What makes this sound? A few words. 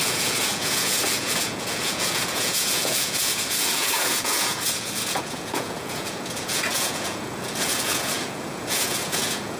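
aluminium foil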